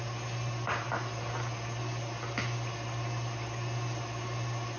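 Stand mixer motor running steadily while it creams butter, with a few sharp taps and cracks of eggshell about a second in and again after two and a half seconds.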